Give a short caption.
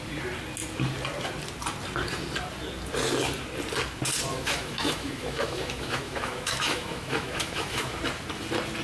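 A person chewing and biting crunchy raw vegetables and pounded long-bean salad, with irregular crisp crunches and a few louder bites scattered through.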